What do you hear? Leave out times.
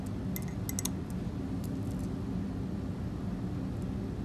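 Glass stirring rod clinking lightly against a glass flask of beer.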